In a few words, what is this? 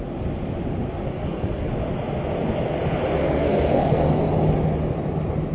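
wind noise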